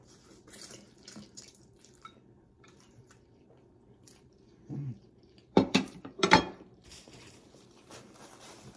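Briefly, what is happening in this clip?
Mouth sounds of a person eating noodles: faint clicks and wet chewing and smacking.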